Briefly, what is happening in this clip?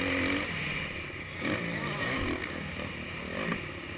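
Motocross bike engine heard from a helmet camera, revving up and easing off again and again as the rider accelerates and shifts around the track.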